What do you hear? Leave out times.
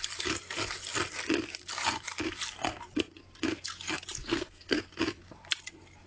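Ice being bitten and chewed close to the microphone: runs of quick, crisp crunches with short pauses between mouthfuls.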